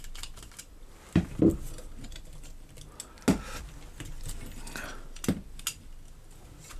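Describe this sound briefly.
Hand screwdriver working small screws out of an iMac G3 CRT neck board assembly, with its metal parts and cable connectors being handled: a run of light clicks and scrapes.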